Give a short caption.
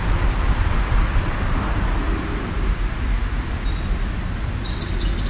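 Wind rumbling on the microphone.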